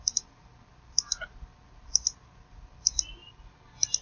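A computer mouse button clicked four times, about once a second. Each click is faint and has a quick double tick of press and release.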